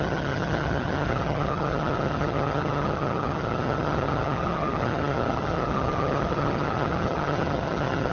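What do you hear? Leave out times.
Airflow rushing past a hang glider in flight, buffeting the microphone with a steady rumble, over a whistle that slowly rises and falls in pitch.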